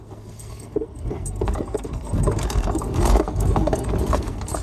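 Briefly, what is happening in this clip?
Inside the cab of a vehicle driving over a rough dirt road: rattling and jangling of loose items in the cab as it bounces, over a low steady rumble of engine and tyres.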